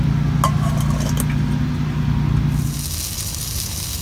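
A low steady hum with a single metal clink about half a second in; near three seconds the hum stops and bratwursts start sizzling on a hot metal steamer basket.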